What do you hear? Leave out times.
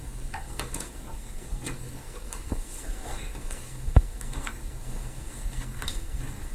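Plastic propellers being fitted by hand onto a Xiaomi FIMI A3 drone's motors: irregular small clicks and knocks of plastic on plastic and on the tabletop.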